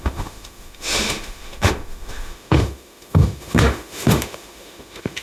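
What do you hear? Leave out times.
A series of soft knocks and thuds in a small room.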